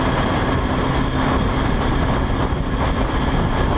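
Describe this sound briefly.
Sport motorcycle engine running at a steady cruise, with heavy wind and road noise on the bike-mounted camera's microphone.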